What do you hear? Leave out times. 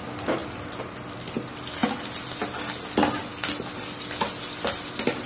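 Mustard seeds, curry leaves and garlic sizzling in hot oil in a nonstick pan, a steady hiss broken by many sharp pops and crackles.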